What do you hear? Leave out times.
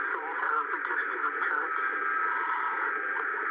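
A poor-quality recording of a telephone call: voices heard through a narrow, tinny phone line, hard to make out, under steady hiss and a few constant whining tones from the line.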